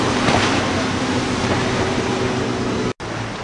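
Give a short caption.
Outboard-powered boats running hard through rough inlet water: a steady engine hum under the rush of wake and waves, with wind noise on the microphone.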